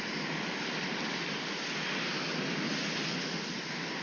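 Spinning reel being cranked steadily to wind in surf-casting line that has snagged a clump of seaweed, giving a steady mechanical noise.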